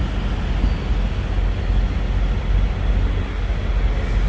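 Kenworth W900's Cummins ISX diesel engine running steadily at low speed, a constant low engine note.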